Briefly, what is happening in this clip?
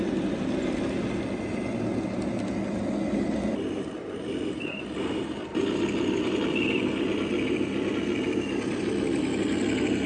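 Radio-controlled model tanks running, a steady engine rumble as from their sound units.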